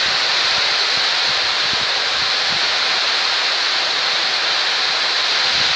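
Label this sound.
rain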